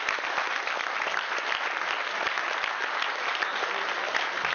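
Audience applauding steadily, a dense mass of hand claps with no break.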